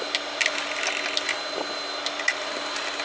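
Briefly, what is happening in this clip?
Small metallic clicks and ticks of a hand screwdriver and screws, as screws are driven into the metal kickstand bracket on the back of an all-in-one computer.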